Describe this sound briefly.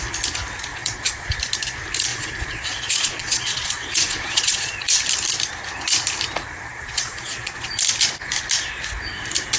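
Camping gear being handled: many small clicks and light rustling as a tent cord is worked.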